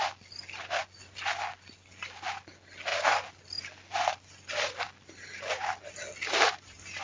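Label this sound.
footsteps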